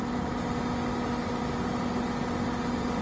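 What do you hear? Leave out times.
Steady, unbroken drone of refrigeration machinery running: Thermo King refrigerated trailer units and rooftop cooling equipment. It sounds like an idling engine, with a constant low hum and a few fainter higher tones over a dense noise.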